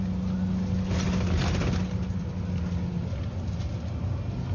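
Express bus driving on a highway, heard from inside the cabin: a steady low engine and road drone, with a loud rushing whoosh about one and a half seconds in. The drone's steady hum note drops out a little after three seconds.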